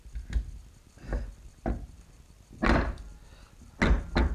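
Heavy steel parts of a 10-inch three-jaw scroll chuck knocking together as the chuck body is handled and seated by hand: a series of about six dull knocks, the loudest about two and a half seconds in.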